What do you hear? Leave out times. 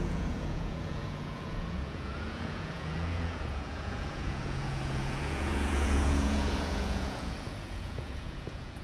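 A car drives past.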